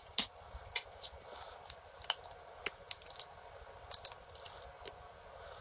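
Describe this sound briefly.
Kitchen handling noises while sauces are mixed by hand: a spoon scooping mayonnaise from a jar, and jars, lids, squeeze bottles and small plastic tubs clicking and knocking on the countertop. Scattered sharp clicks and taps.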